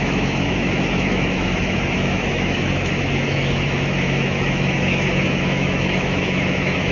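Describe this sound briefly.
Steady drone of a poultry house's large ventilation fans, with a constant high chorus of peeping from a dense flock of 12-day-old broiler chicks over it.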